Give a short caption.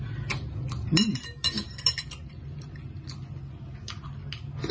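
Eating a bowl of noodle soup.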